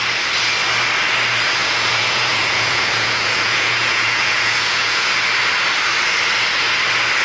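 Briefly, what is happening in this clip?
Lockheed L-1011 TriStar's Rolls-Royce RB211 turbofan engines running as the airliner taxies past. The sound is a steady jet rush with a high whine.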